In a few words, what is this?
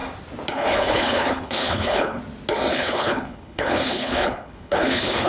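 file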